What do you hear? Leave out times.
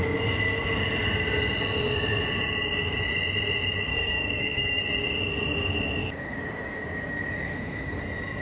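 Norfolk Southern freight train's wheel flanges squealing as its cars roll around a curve: several high, steady squeals that come and go at different pitches over a low rumble from the train.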